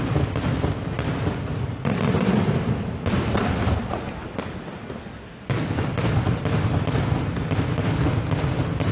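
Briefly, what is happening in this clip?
Daytime aerial fireworks: a long irregular string of sharp reports from shells bursting overhead, over a continuous low rumble.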